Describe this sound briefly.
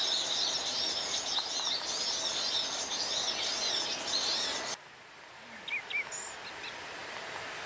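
Many small birds chirping densely and continuously over a steady forest hiss.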